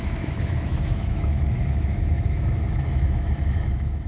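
Car driving along an unpaved dirt road, heard from inside the cabin: a steady low rumble of engine and tyres.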